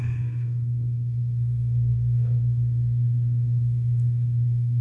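A steady low hum holding one pitch, with nothing else clearly heard.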